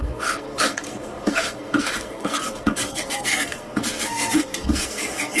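Wooden pencil writing on graph paper: faint, irregular short strokes, several a second, as lines are drawn.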